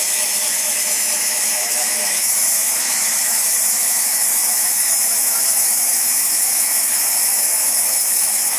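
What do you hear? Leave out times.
Large band saw mill running steadily while it rips a big log lengthwise: an even, unbroken mechanical noise with a high hiss.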